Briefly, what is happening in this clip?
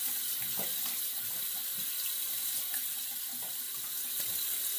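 Bathroom sink tap running steadily, with scattered splashes as a freshly shaved face is rinsed with water.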